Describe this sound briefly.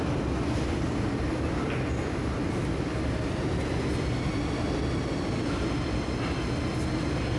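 Steady background rumble and hum of an indoor shopping mall, with faint high ticks scattered through it.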